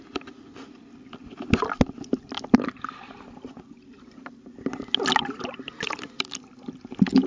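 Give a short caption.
Muffled underwater sound of a swimming pool picked up by a submerged camera: a steady low hum under frequent clicks and bubbling as swimmers move close by. A few louder rushes of water come through.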